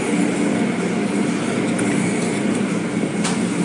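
Automatic car wash's rotating cloth brush scrubbing across the windshield: a steady wash of slapping strips and spray over a low machinery hum, heard from inside the car, with one short click near the end.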